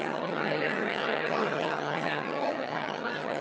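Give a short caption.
Crowd chatter: many people talking over one another in a large indoor hall, with no single voice standing out.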